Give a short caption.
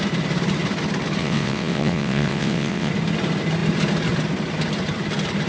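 Vehicle engine running steadily, heard from on board while driving along a rough road.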